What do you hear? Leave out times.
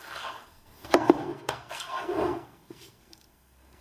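Handling noises of a plastic steering-column switch stalk and its sheathed wiring loom being picked up and turned over on a wooden desk: irregular clicks, knocks and rustles.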